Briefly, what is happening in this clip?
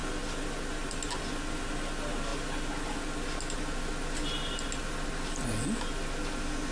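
A few scattered computer mouse clicks over a steady low electrical hum and hiss.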